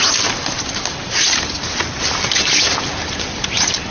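Rope sliding and rubbing as a ridge line is pulled tight through a bowline looped around a tree: three swishes about a second apart, then a short sharp click near the end.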